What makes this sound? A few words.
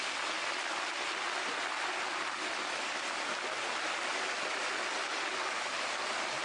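deep frying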